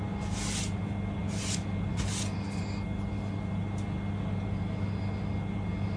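Steady low background hum in a room, with a few short, soft rustles in the first three seconds.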